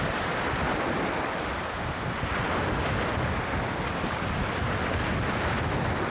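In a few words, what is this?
waves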